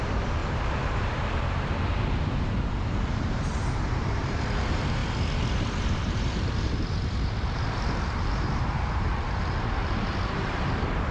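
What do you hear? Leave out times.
Steady city street traffic: buses and cars running past close by, a continuous din of engines and tyres.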